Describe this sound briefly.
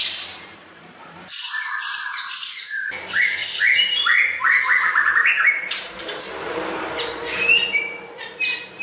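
A caged siri-siri besar songbird singing in full voice ('gacor'): a long, varied run of chirps, rapid rattling trills and whistled glides, with short pauses between phrases.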